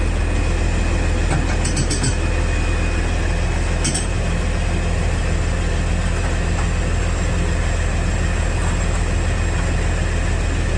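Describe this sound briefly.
Kobelco SK045 excavator running steadily as it tracks off the side of a lowboy trailer, a deep engine hum throughout.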